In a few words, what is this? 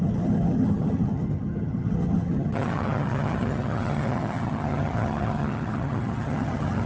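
road traffic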